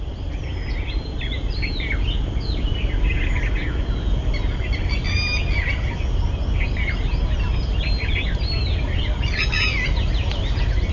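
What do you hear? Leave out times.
Many birds chirping and calling in an outdoor chorus, short chirps and trills overlapping throughout, over a faint steady high tone and a low rumble.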